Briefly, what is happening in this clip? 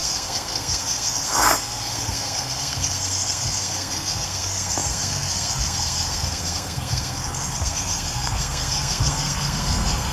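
Forest insects trilling in a dense, high chorus that comes in long stretches, breaking off and starting again.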